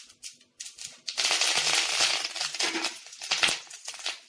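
Mustard seeds and urad dal crackling in hot oil in an iron kadai. About a second in, curry leaves go into the oil with a sudden loud sizzle and spitting, which dies down near the end.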